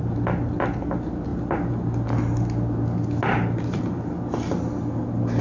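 Hands handling a plastic massager unit: scattered light clicks and taps against its plastic housing, with one sharper knock about three seconds in.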